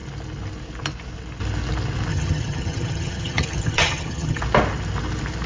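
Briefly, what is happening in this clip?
Doenjang jjigae (Korean soybean-paste stew) bubbling in a small clay pot while spoons stir it and scrape in paste and vegetables, with many short, sharp clinks of utensils against the pot and plate.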